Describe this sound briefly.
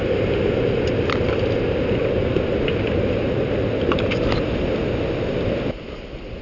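Surf washing over a shingle beach: a steady rushing noise with scattered clicks of stones.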